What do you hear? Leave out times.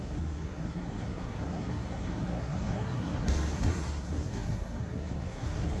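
Cabin noise inside a New Flyer XDE60 diesel-electric hybrid articulated bus under way: a steady low rumble of drivetrain and road noise, with a few brief knocks.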